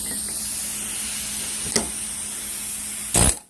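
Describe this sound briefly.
Pneumatic air hammer fired in about eight short bursts in quick succession, each a hard rattle, vibrating a motorcycle handlebar spindle out of a seized bearing. Light clatter of metal parts being handled before and after.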